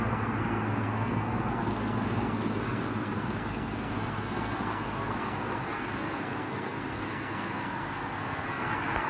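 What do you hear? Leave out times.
A car driving along a road: steady engine hum and tyre noise that swell and ease slightly without stopping.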